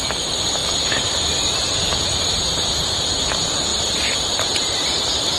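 Steady chorus of insects in rural vegetation, a constant high-pitched buzz, with a few faint scattered ticks.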